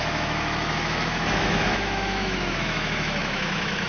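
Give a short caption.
Kioti CK3510SE compact tractor's three-cylinder diesel engine running steadily while it drives up to a firewood tote and lifts it on pallet forks.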